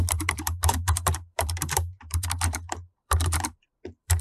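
Computer keyboard typing: quick runs of key clicks, pausing briefly a little before the end and then a short final run.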